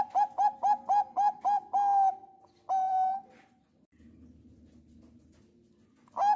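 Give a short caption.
Zebra dove (Thai 'perkutut bangkok') cooing.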